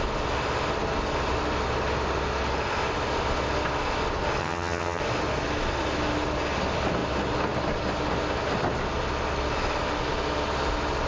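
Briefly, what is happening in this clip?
Kobelco SK210LC excavator working.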